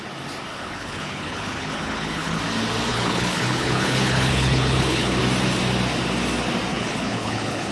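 A motor vehicle's engine passing by: it grows louder to a peak about halfway through, then fades somewhat.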